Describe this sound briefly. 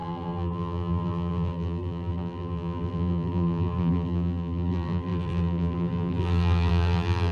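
Powertrac Euro 50 tractor's diesel engine running while hitched to a fully loaded sand trailer.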